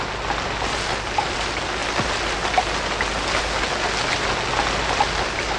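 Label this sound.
water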